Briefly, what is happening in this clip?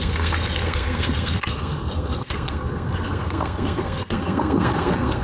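Swamp ambience.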